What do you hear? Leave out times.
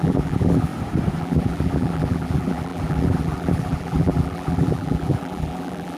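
Graphite pencil sketching on a paper drawing pad: irregular short strokes and scrapes as lines are drawn, over a steady fan-like hum.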